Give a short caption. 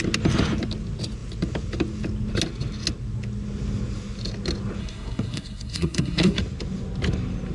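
Hands fitting a replacement brake light switch into the brake pedal bracket under a car's dashboard: irregular plastic and metal clicks, taps and knocks. A steady low hum runs underneath.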